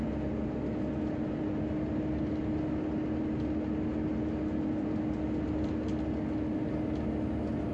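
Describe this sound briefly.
Engine cooling fan of a Volvo B7TL double-decker bus, heard inside the upper deck, running with a steady hoover-like whine over the engine's rumble.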